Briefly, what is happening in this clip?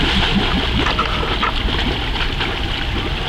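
Ram 1500 pickup's rear wheel spinning in shallow water on a slick boat ramp, churning up spray while the engine revs under load: the tyres are losing grip hauling the boat trailer up the ramp.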